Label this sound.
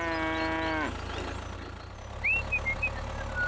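cow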